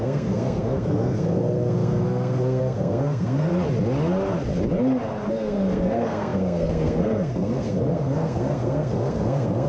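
1990 Kawasaki JS550SX stand-up jet ski's two-stroke twin running at speed through a Coffman's half-pipe exhaust, its pitch wavering up and down again and again as the rider works the throttle, with rushing water and spray underneath.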